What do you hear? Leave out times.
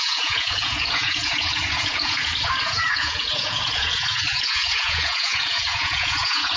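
Marinated chicken pieces sizzling steadily as they shallow-fry in hot oil in a wok.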